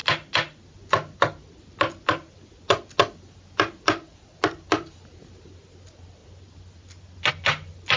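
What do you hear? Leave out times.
Guitar frets tapped one after another with a small metal rod.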